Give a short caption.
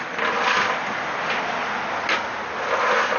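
Footsteps on a concrete floor and an empty plastic five-gallon bucket being picked up and carried, with scuffing and two sharp clicks from its wire bail handle.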